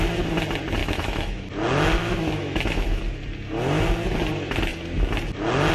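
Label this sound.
car exhaust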